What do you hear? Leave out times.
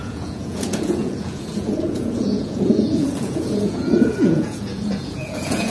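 Flock of domestic pigeons cooing.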